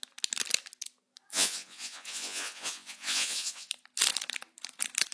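Clear plastic packaging bag crinkling in repeated bursts with short pauses as fingers squeeze and turn a homemade squishy inside it.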